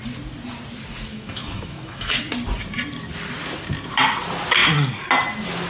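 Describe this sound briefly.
Ceramic plate and metal spoon and fork clinking and knocking as a plate of rice is carried and set down on a granite countertop.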